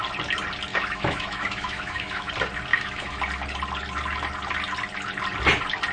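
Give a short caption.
Steady watery trickling and bubbling from a home-brewing rig whose strike water has just been heated, under a steady hum.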